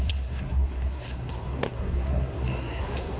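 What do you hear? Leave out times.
Hands working herb cuttings into soil: irregular rustling and crackling of leaves and earth.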